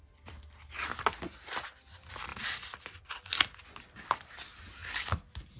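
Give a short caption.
A paper sheet of planner stickers being handled and stickers peeled from their backing: a series of short rustles, peeling sounds and crinkles, with a few sharp clicks.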